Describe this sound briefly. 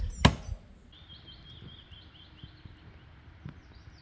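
Thrown axe hitting wood.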